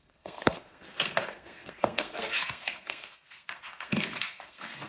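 Rustling, crinkling and light knocks of a cardboard stationery box and paper being handled as the box is opened and its contents taken out.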